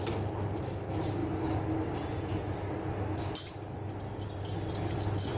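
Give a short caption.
A steel ladle clinking lightly against the metal pot of a pressure cooker as a curry is stirred, in scattered irregular taps over a faint steady low hum.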